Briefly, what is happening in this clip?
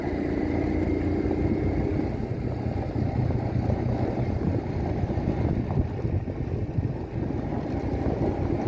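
A motor vehicle's engine running steadily while on the move, with a faint high whine and a few sharp knocks.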